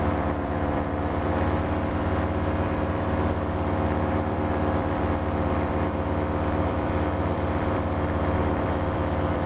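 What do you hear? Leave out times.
Paramotor engine and propeller running steadily in flight, a loud even drone heard from the pilot's seat.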